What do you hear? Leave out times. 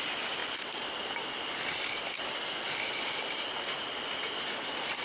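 A knife shaving thin curls off a split wooden stick, carving a feather stick.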